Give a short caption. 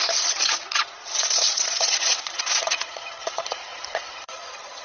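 Plastic mailer packaging being torn open and crumpled.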